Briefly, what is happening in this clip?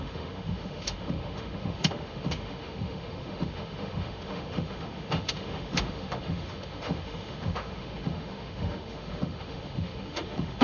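Heavy rain and large hail, stones about 1.25 inch across, coming down in a microburst's strong wind. The wind makes a dense low rumble, and hailstones striking hard surfaces give many scattered sharp cracks.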